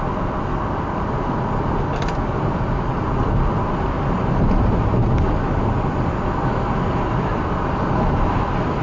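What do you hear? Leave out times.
Steady road and engine noise of a car driving, heard from inside the cabin.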